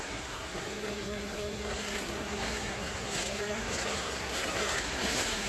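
Shallow sea water sloshing and splashing around wading legs, with wind on the microphone. A steady low hum comes in about half a second in and stops shortly before the end.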